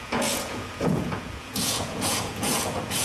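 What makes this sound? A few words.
ratchet wrench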